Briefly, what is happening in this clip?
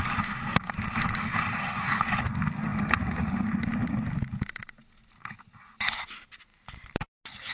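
Dog sled moving over snow: a steady rushing of the runners on the snow, mixed with wind on the microphone.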